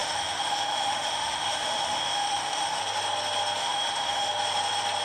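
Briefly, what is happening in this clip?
Harrison lathe running, a steady machine hum.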